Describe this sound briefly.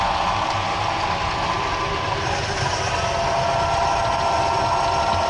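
SoundTraxx Tsunami 2 sound decoder in an HO-scale EMD GP9 model locomotive, playing a steady diesel engine sound through the model's small speaker as it pulls a freight train.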